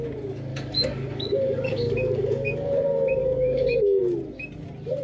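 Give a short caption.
Several ringneck doves cooing over one another, a continuous run of rising-and-falling coos.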